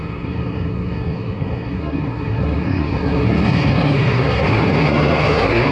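Heavy cargo truck approaching and passing close by, its engine and tyre noise growing steadily louder to a peak near the end. A steady low engine hum runs underneath.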